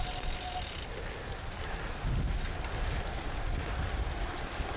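Bicycle disc brakes squealing on one steady tone in the wet, cutting off about a second in as the brakes are released. Then wind on the microphone and tyres hissing over the wet road.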